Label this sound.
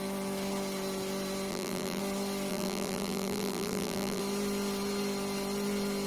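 chainsaw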